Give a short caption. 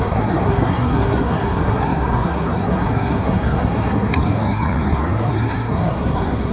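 Steady street background noise, a continuous low rumble like road traffic.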